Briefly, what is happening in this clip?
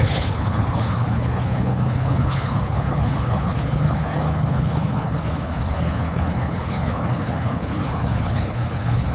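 Road traffic: vehicle engines running with a steady low hum that swells and fades as vehicles come and go, with short bird chirps now and then.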